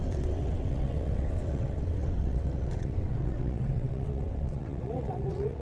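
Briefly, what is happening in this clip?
Night street ambience.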